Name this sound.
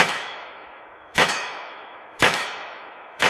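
revolver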